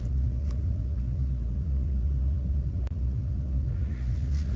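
Steady low hum with a single faint click about three seconds in.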